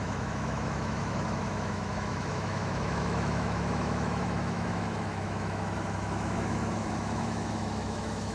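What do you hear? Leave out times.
Modified logging truck's engine running steadily at low revs.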